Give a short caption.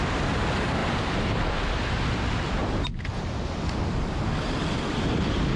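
Heavy surf breaking and washing over shoreline rocks, with strong wind buffeting the microphone, as a steady dense roar.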